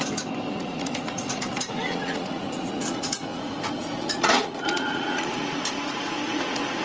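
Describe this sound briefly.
Metal clinks and knocks of a chuck key and a steel wheel hub being fitted into a lathe chuck, over a steady machine hum.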